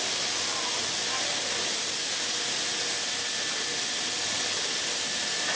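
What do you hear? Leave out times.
Steady loud hiss of factory processing equipment, with faint steady machine tones and an occasional clank.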